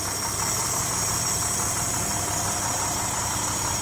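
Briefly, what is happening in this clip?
International 4300's MaxForce DT diesel engine idling steadily.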